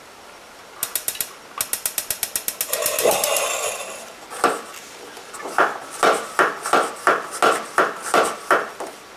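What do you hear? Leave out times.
Coleman NorthStar gasoline lantern's push-button igniter clicking in quick runs while the fuel valve is being opened to light the mantle.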